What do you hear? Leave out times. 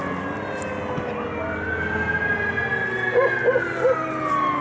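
Fire engine siren wailing, its pitch climbing, holding.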